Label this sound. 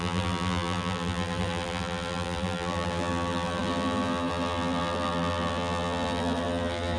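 ATV engine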